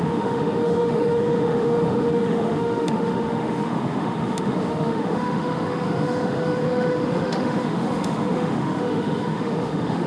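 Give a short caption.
Airbus A321 cabin noise on final approach.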